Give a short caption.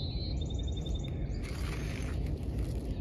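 Small birds chirping briefly over a steady low rumble.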